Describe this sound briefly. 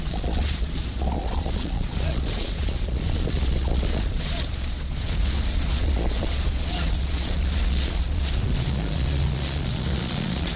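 A motor boat's engine running steadily while pacing a rowing crew, with wind on the microphone.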